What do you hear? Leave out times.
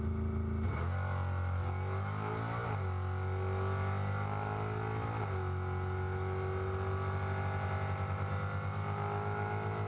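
1973 Dodge Dart Sport drag car's engine heard from inside the cabin.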